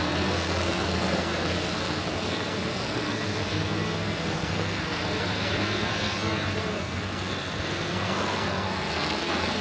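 Several four-cylinder demolition derby cars' engines running and revving together, a steady, loud mix of engine noise with no single crash standing out.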